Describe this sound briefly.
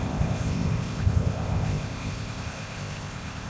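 Bucket truck engine running steadily, powering the hydraulics as the aerial boom is raised and extended, with a low drone that shifts in pitch a few times.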